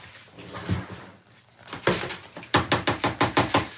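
A few single knocks, then a quick run of about ten light knocks in the last second and a half.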